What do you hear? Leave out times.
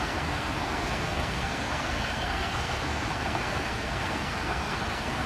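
Steady rushing of a shallow stream.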